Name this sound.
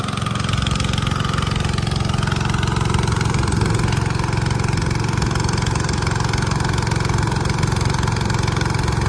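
engine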